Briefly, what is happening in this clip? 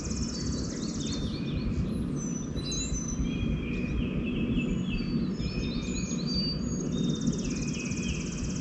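Morning bird chorus: several birds chirping and singing.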